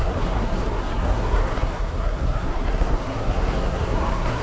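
Motorcycle cruising at a steady speed: the engine running evenly under a constant rush of wind and road noise.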